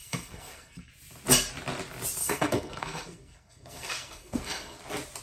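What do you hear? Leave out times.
Hand pump inflating a 350 latex twisting balloon in a series of airy strokes, leaving the last two or three finger-widths of the tip uninflated.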